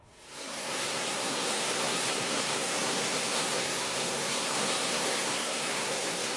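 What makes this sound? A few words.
hiss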